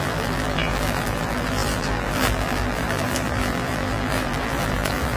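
Steady low machine hum with a few light clicks, as plastic strapping is handled around a bale held compressed in a vertical clothing baler.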